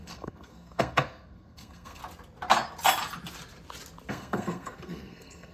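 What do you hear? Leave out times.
Irregular knocks and clanks of metal storm-door hardware and tools being handled and set down on a step ladder.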